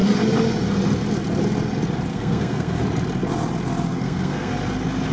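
Engine of a modified UAZ off-road vehicle running steadily as it drives slowly along, a continuous low hum over road noise.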